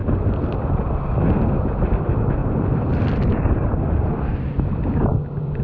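Motorboat running fast on open sea: wind buffeting the microphone and water rushing and spraying past the hull over the steady drone of its twin outboard engines. There is a brief hiss of spray about three seconds in, and the engine hum comes through more clearly near the end.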